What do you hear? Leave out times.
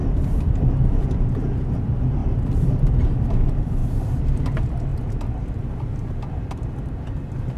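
Inside a moving vehicle's cabin: a steady low engine and tyre hum while driving slowly, with scattered light clicks and knocks.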